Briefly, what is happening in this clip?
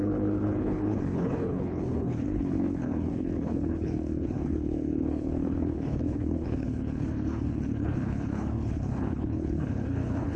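An off-road vehicle's engine being ridden hard, its revs climbing and dropping again and again with the throttle over a steady low rumble.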